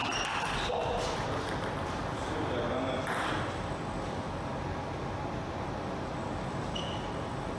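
Table tennis ball clicking off bats and the table as a rally ends, with brief high squeaks of shoes on the court floor.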